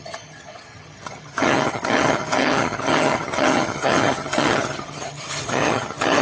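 Stihl MS 881 chainsaw's recoil starter cord being pulled in quick short strokes, about two a second, starting a little under one and a half seconds in. The engine does not catch.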